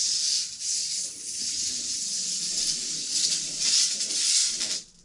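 Clear protective plastic film being peeled off a white lightsaber blade: a long rustling hiss that swells about four seconds in and stops about five seconds in.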